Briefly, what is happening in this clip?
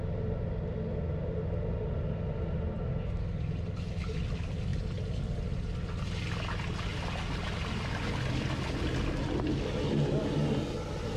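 Drain-jetting machine's engine running steadily.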